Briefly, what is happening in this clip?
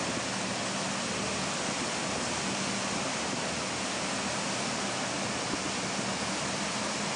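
Large waterfall pouring over rocks into a fjord, a steady, loud rushing of falling water.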